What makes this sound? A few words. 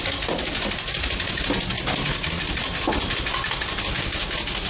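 fortune sticks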